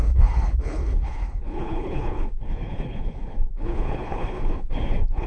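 Heavy, rapid breathing close to the microphone from someone standing at a cliff edge about to jump: a string of loud in-and-out breaths about a second each, with wind rumbling on the microphone.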